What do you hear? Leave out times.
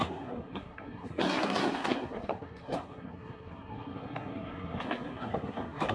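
Long-reach demolition excavator's diesel engine running steadily.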